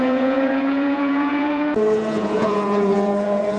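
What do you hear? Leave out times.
BMW M12/13 1.5-litre turbocharged inline-four in a Brabham Formula One car running hard on track. The engine note sags and climbs slowly, with two brief drop-outs and a couple of sudden steps in pitch.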